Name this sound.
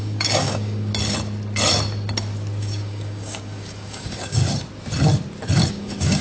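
hoof rasp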